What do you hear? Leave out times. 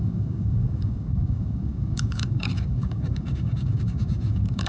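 Clear transfer tape being peeled off a vinyl decal on a laptop: soft scratchy rustles and a few small clicks.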